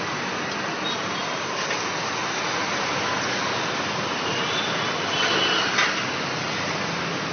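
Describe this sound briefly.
Steady roadside traffic noise with background talk, broken now and then by sharp metallic clinks of steel ladles against steel pots and plates, some with a short ring.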